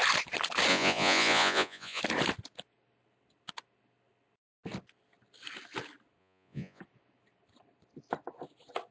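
A plastic trading-card pack wrapper being torn open and crinkled in the hands, a dense crackling that cuts off abruptly about two and a half seconds in. A few soft taps and rustles of cards being handled follow.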